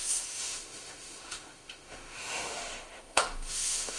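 Stylus scoring cardstock along the grooves of a Simply Scored scoring board, a soft scraping in faint stretches, with one sharp tap near the end.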